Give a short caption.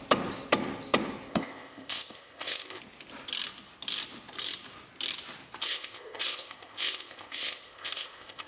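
Ratchet wrench with a 14 mm socket undoing a brake caliper bolt.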